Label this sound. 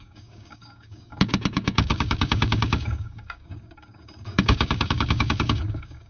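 machine gun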